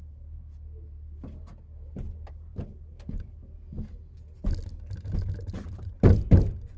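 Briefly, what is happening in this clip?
Irregular knocks and thunks of masonry work on a wood-fired brick oven.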